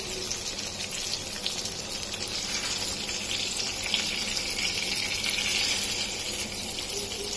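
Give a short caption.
Fish frying in hot oil in a pan, a steady sizzling hiss.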